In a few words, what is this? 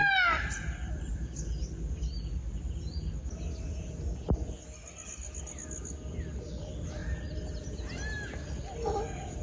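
peacock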